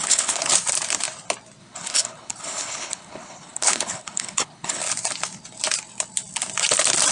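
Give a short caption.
Plastic package of rice cakes crinkling as it is handled and turned over, in irregular bursts.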